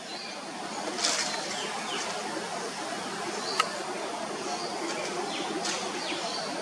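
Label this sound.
birds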